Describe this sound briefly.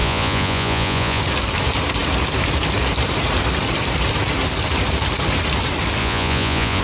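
Heavy rain falling steadily onto a waterlogged lawn and its puddles: an even hiss with many small, sharp drop splashes through it.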